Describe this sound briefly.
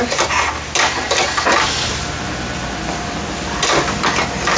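A few scattered light clicks and knocks of handling at a table.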